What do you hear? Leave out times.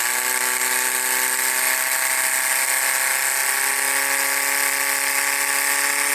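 Portable fire-fighting pump's engine revved hard.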